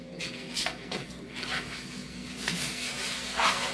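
Several short rustling and scraping handling sounds, the loudest near the end, over a steady low hum in a kitchen.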